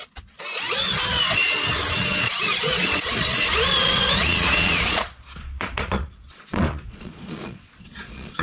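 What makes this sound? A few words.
power tool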